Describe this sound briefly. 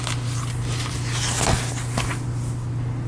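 Planner stickers and their paper sheet being handled: small scattered crinkles and crackles as stickers are peeled and pressed onto the planner page.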